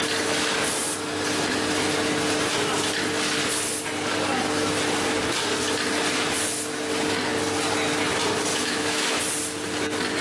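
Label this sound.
packing machine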